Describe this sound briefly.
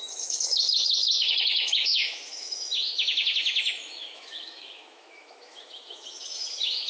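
Birdsong.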